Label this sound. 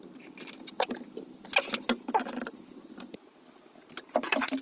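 circular saw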